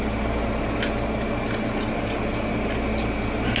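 Indoor room tone: a steady low hum with faint hiss, a few faint ticks, and one sharp click just before the end.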